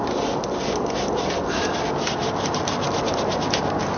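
A small brush dabbing and scrubbing Dryvit stucco patch material onto a textured stucco column, bristles scratching the rough surface in a quick, irregular run of short strokes.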